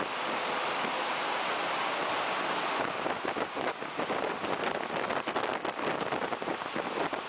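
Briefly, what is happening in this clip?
Drying blowers of a tepo-auto TP901 tunnel car wash running: a steady rushing of air.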